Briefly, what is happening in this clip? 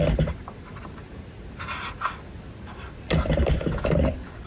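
Handling noise: two brief spells of scraping, rustling and knocks, each with one sharp click, as the opened metal-cased antenna controller is moved about in the hand.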